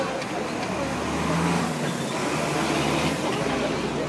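Street traffic noise from vehicles stuck in a crowded street, with a motor vehicle's engine running close by. Its low hum swells about a second in and eases near the end, under faint crowd chatter.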